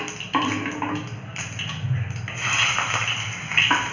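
Mustard and cumin seeds frying in hot oil in a pan, a steady sizzle that grows stronger about halfway through. Two knocks of a spoon or ladle against the cookware come near the start.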